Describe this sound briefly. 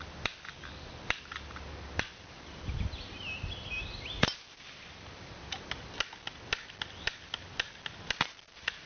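Crosman 1377 Pumpmaster Classic multi-pump pellet pistols firing at a steel spinner target.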